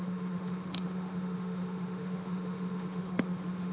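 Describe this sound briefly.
V6 car engine idling warm at about 740 rpm: a steady hum with a few faint clicks.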